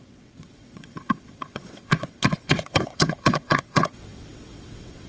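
Quick light footstep taps as a small toy figure walks off: a few faint ticks, then about nine sharp steps at about four a second that stop about four seconds in, followed by a faint steady hum.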